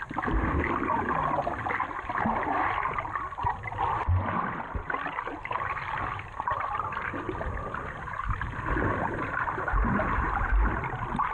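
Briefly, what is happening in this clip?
Sea water sloshing and gurgling around the camera during snorkelling, an uneven wash of water noise with dull knocks now and then.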